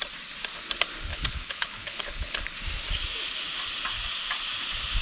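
Steady hiss of compressed air flowing through a cylinder leak-down tester into a pressurised cylinder of a Briggs & Stratton Intek V-twin and leaking out past it, a cylinder reading about 10% leakage, within spec. The hiss grows a little stronger about halfway, with light clicks from the tester being handled.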